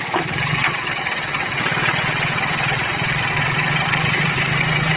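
Toyota 2E four-cylinder engine idling steadily, growing gradually louder, with two sharp clicks in the first second.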